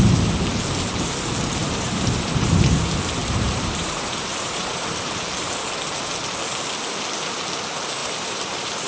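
Heavy rain falling steadily, with low rumbles of thunder right at the start and again about two seconds in.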